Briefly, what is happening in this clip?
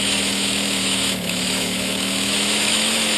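Hobby stock race car's engine heard from inside the cockpit.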